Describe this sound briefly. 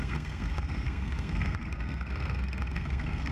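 A Mini Cup race car's engine running hard at racing speed, with its sound taken in through a hood-mounted camera.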